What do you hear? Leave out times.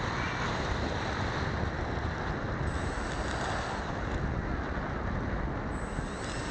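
Steady rushing wind noise buffeting the microphone of a keychain camera riding on a Sky Surfer RC plane in flight.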